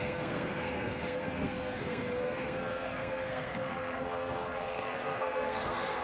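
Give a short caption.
Several racing tunnel boats' two-stroke outboard engines running at full throttle: overlapping high-pitched whines that shift in pitch as the boats pass.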